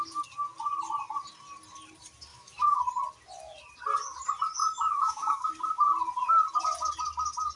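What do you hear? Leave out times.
Zebra dove (perkutut) cooing: repeated rolling, trilled coo phrases.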